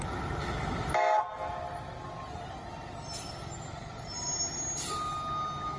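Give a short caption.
Emergency vehicle warning sounds in a run of short clips.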